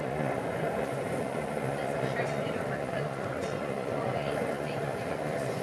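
Traeger Ranger pellet grill running at 425°F: a steady low hum and hiss. A few faint light clicks come as skewered shrimp are set on the metal grate.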